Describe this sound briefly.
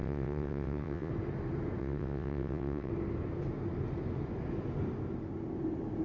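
Steady noise of a Boeing 787-9 airliner.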